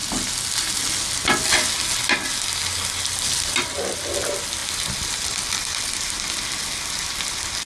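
Masala-coated fish pieces sizzling steadily in shallow oil on a dosa tawa, with a few sharp clicks of a steel spatula against the griddle as the pieces are turned. The sound cuts out for a moment near the end.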